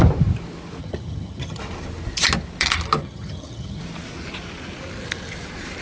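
A short, loud rush of noise at the very start, then an aluminium drink can being opened about two and a half seconds in: a few sharp clicks of the pull tab and a brief hiss as the can vents.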